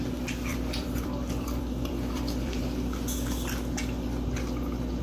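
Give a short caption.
A person chewing food close to the microphone, with many small irregular clicks and wet mouth sounds. A steady low hum runs underneath.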